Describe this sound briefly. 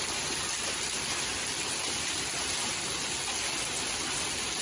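Heavy rain mixed with hail pouring down steadily onto a paved patio and garden. A few sharper ticks of hailstones striking stand out above the downpour.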